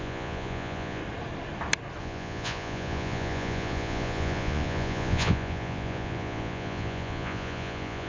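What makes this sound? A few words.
background noise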